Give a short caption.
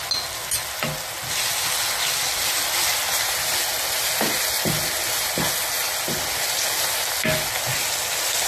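Onions, green chillies and ground masala sizzling steadily in hot oil in a non-stick pan, stirred with a wooden spoon.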